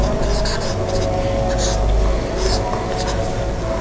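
Marker pen writing on a whiteboard: faint, short scratchy strokes in small clusters, with pauses between them.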